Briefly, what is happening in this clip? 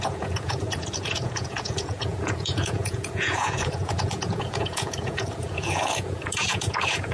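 Close-miked chewing and biting of soft, chewy tteokbokki rice cakes and glass noodles in spicy mala sauce, with many irregular wet mouth clicks and smacks.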